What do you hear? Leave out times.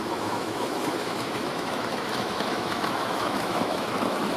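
Model railway goods train of wagons and a coach rolling past close by.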